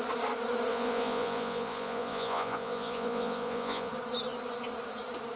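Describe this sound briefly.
Many honeybees buzzing in a steady hum.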